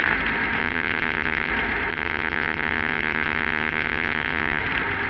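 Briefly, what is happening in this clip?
Crudebaker rat rod's engine idling steadily.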